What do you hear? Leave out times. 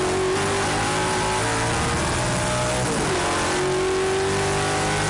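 V8 engine of an SCCA American Sedan-class Camaro race car running hard at racing speed, heard onboard and very loud. Its pitch climbs under acceleration and breaks sharply several times at gear changes, over constant wind and road noise.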